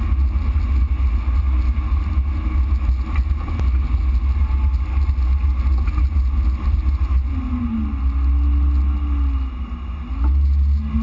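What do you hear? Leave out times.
Jeep Wrangler JK's V6 engine running at trail speed with a heavy low rumble, its pitch rising and falling several times as the throttle is worked.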